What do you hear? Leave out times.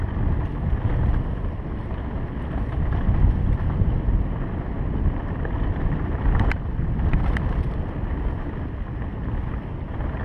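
Wind buffeting the microphone of a mountain bike riding fast down a dirt singletrack, over the rumble of the tyres on the dirt. A few sharp rattles and knocks come from the bike as it hits bumps.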